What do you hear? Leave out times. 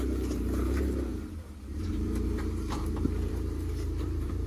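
Engine of a lifted Jeep Wrangler Rubicon rock crawler, revving up and down in pulses as it climbs over boulders.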